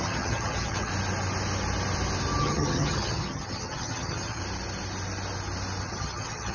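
Wood-Mizer LT35 hydraulic portable sawmill's engine running steadily, a constant low hum with no cut under way.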